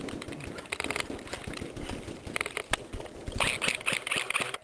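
Airsoft electric guns firing short full-auto bursts of rapid clicks, the nearest a Snow Wolf Thompson M1A1 electric rifle with its motor and gearbox cycling. Three bursts: about a second in, near three seconds, and a longer, denser one in the second half.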